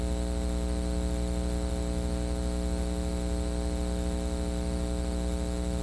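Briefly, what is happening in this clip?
Steady mains hum with many evenly spaced overtones on the soundtrack of a blank stretch of videotape.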